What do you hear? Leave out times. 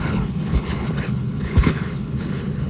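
Indistinct voices over a steady low hum, with a few sharp small clicks from handling the wiring and jumper at a boiler's switching relay.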